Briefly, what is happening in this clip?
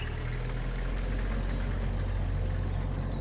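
Small birds chirping over a low outdoor rumble.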